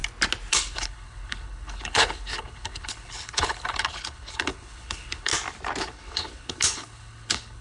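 Clear plastic compartment organizer boxes being handled and moved around, giving irregular sharp plastic clicks and knocks, several a second at times.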